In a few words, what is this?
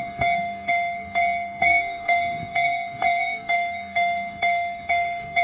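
crossing bell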